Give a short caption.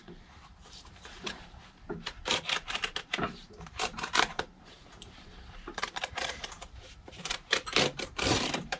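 Cobbler's knife cutting through the outsole stitching of a rubber half sole at the welt.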